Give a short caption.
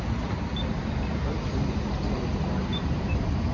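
Road traffic noise.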